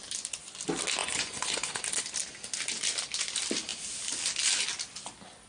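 Plastic-foil wrapper of a Bowman Chrome trading card pack crinkling and tearing as it is opened by hand, in quick irregular crackles that start about half a second in and thin out near the end.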